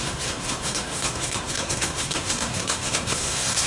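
Folded paper crinkling and tapping as flour is shaken out of it into a glass bowl: a quick run of light crackles, several a second, with a louder rustle near the end.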